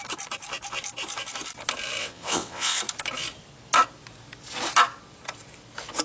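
Ratcheting socket wrench clicking as the plastic cartridge oil filter cap is snugged down. A rapid run of clicks lasts about two seconds, then a few single sharper clicks follow, with the socket rubbing on the cap.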